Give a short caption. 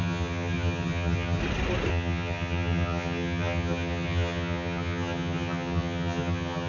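City street traffic.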